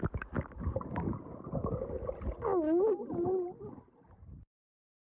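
Water sloshing and knocking around the microphone as it is dunked underwater. About halfway through comes a muffled, wavering voice-like tone of about a second. The sound then cuts off to total silence.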